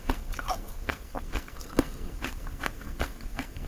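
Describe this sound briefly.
Close-up crunching and chewing as a frozen chocolate treat is bitten: a dense run of hard cracks and crackles from the frozen coating, with chewing between bites.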